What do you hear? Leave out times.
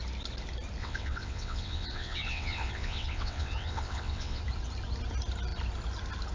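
Several woodland birds singing and calling in short chirps and warbles, over water trickling in a shallow stream and a steady low rumble.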